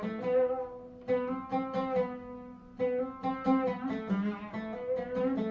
neoscenes: ethernet orchestra performance ambiance
Marrickville New South Wales, Australia